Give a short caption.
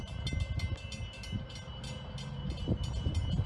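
Transperth electric suburban train.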